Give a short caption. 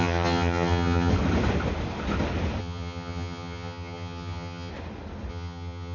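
Commuter electric multiple-unit train passing close by.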